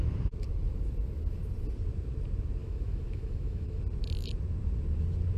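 A steady low rumble, with a brief high squeak about four seconds in.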